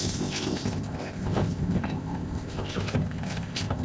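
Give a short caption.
Bus engine running steadily at low speed, heard from the driver's cab, with frequent small rattles and clicks from the cabin.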